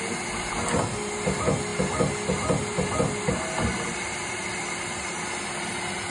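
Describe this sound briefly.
Bambu Lab P1S 3D printer running its automatic pre-print routine: a steady fan whir.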